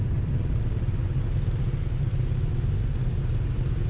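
Steady low rumble of a moving vehicle, even throughout with no changes.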